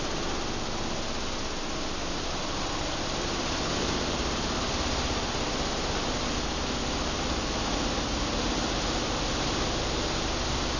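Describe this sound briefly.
Steady loud din of seed-cleaning and separating machinery running, with vibrating screen decks carrying sunflower seeds: an even rushing hiss over a low motor hum.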